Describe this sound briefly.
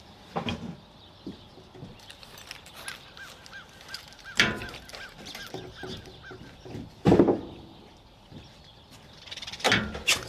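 Tools and gear being moved around in the back of a box truck, with scattered knocks and clunks on the cargo floor and shelving.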